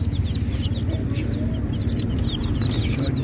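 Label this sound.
chick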